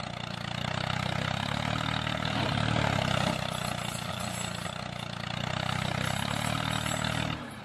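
Tractor engine running steadily, its sound swelling and easing every few seconds, with a brief drop near the end.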